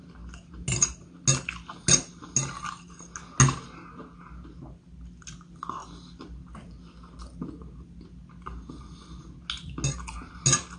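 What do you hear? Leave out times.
A person chewing a mouthful of turkey, stuffing and vegetables, with a metal fork clinking and scraping on a plate in several short clusters of sharp clicks.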